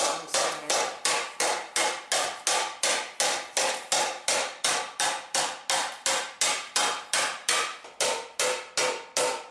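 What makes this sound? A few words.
hammer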